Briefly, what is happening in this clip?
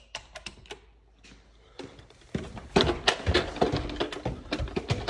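Footsteps going up wooden stairs and across the floor.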